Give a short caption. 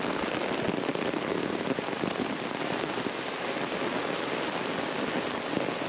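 Steady rain, a dense even patter of drops close by on an open umbrella held overhead and on the wet road.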